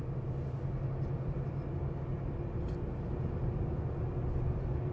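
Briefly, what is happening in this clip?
Setra S 415 NF city bus's diesel engine and ZF gearbox running under way: a steady low drone that slowly grows louder, with faint rising whines at times.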